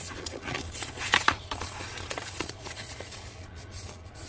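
Brown kraft paper being folded and handled: soft rustles and light crinkles, scattered and thinning out after about two seconds.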